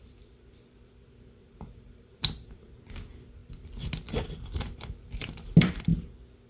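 Screwdriver turning a rear sling swivel wood screw out of an SMLE Mk III* rifle's wooden butt stock: a sharp click about two seconds in, then an irregular run of creaking, crunching clicks as the screw turns in the wood, loudest near the end.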